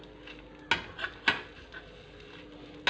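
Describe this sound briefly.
A spatula clicks and scrapes against a non-stick frying pan, in quick clusters of sharp taps, while an omelette is worked and folded.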